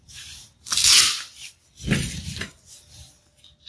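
An 800-grit hook-and-loop sanding disc being handled and fitted to a sander's backing pad: a short ripping rasp about a second in, then a duller rub and bump around two seconds, with light paper rustles.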